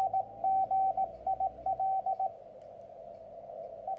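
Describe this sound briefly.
Morse code received on a Soda Pop single-band 40 m CW transceiver: a steady mid-pitched tone keyed in dots and dashes over a band of receiver hiss.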